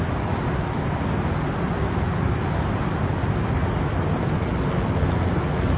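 Small helicopter flying past overhead: a steady drone of rotor and engine, growing a little louder near the end as it comes closer.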